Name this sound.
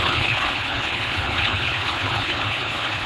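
surf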